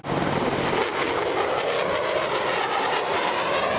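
Jet aircraft flying past, its engine noise a steady, dense rush that cuts out briefly just after the start.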